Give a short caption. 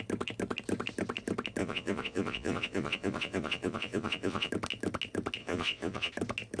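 Homemade brass-cylinder flame licker (vacuum) engine running, with a fast, even ticking beat.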